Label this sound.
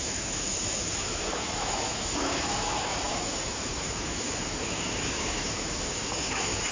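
hiss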